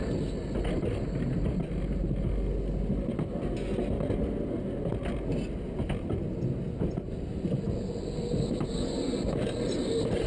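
Light-rail tram passing at close range, heard from rail level: its steel wheels rolling on the rail with a low rumble and frequent sharp clicks.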